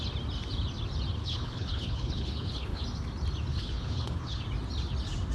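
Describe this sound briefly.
Small birds chirping in a dense, continuous chorus over a low rumble.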